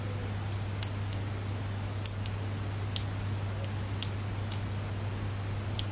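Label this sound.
keyboard switch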